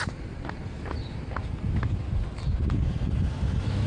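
Footsteps on a street crossing, about two a second, over a low rumble of city traffic.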